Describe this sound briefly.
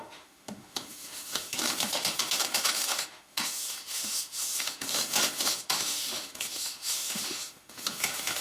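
Wire whisk beating thick, freshly cooked crème pâtissière in a stainless steel saucepan, its wires rapidly clicking and scraping against the pan.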